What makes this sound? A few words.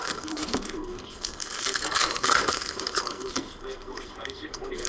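card pack wrapper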